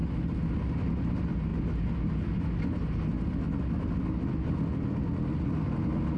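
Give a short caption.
Dirt late model race car's V8 engine running loud and steady.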